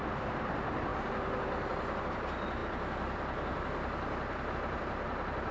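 Steady, unbroken running of a disinfectant sprayer truck's engine and pump, which drive the high-pressure spray hoses.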